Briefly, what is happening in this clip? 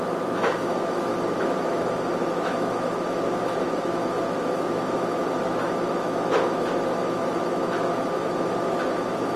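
Steady low background hum of the room.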